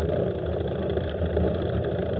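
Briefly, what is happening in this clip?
A vehicle driving slowly on a gravel road: steady engine and tyre noise, with a few sharp clicks.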